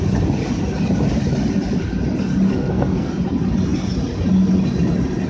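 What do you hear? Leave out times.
Freight cars of a long mixed freight train rolling past at a steady speed, among them empty centre-beam flatcars and boxcars: a continuous rumble with wheel clatter over the rails.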